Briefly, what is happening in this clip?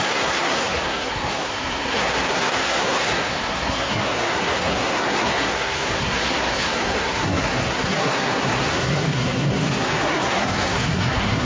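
Small sea waves breaking and washing up a sandy beach.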